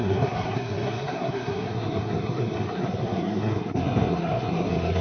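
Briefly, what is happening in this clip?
A vehicle driving on an unsealed gravel track: engine running steadily under a constant wash of tyre and road noise.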